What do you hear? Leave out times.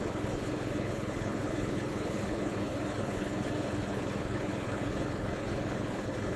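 Ride-on lawn tractor mower's 12.5 hp engine running steadily under load while mowing grass.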